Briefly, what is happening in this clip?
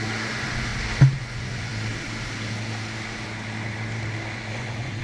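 Personal watercraft (jet ski) engine running steadily at low speed, its pitch holding level.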